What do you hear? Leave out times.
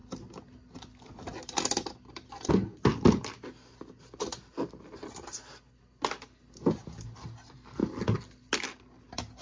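Needle-nose pliers clicking and scraping against the steel housing, chrome trim ring and spring-wire retaining clips of a 1966 VW Beetle headlight assembly as the clips are pried out: a scattered run of sharp metallic clicks and taps, with a faint steady hum underneath.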